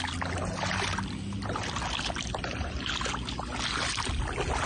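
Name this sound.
footsteps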